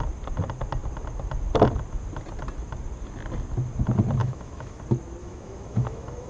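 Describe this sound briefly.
Honeybees buzzing around an opened hive, a few flying close past with a rising and falling pitch, over a dense crackle of small clicks. Four sharp knocks come at intervals as wooden hive covers are taken off and set down.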